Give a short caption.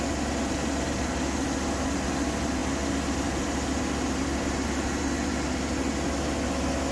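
Vardhman track combine harvester running steadily with its unloading auger engaged, the engine's hum unchanging while threshed paddy grain pours from the spout into a trailer.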